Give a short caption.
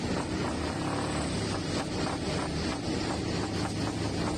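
Semi-truck's diesel engine running loud and steady through its exhaust while its noise level is measured for a decibel contest.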